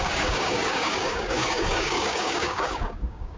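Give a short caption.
Scraping and rustling from hand garden clean-up work, in three bursts.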